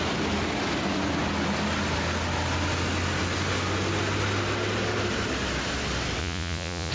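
Motor vehicle engine running close by as a steady low hum that eases off about five seconds in, over a constant haze of road noise.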